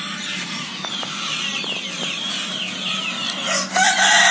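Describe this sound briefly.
Flock of young, four-week-old KUB village chickens peeping and clucking: many short, high, falling chirps one after another.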